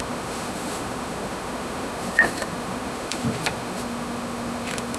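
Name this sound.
plastic toy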